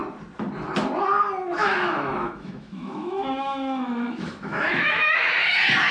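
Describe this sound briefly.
Angry cat yowling, a string of long, wavering yowls, the sound of a defensive, aggressive cat resisting being handled.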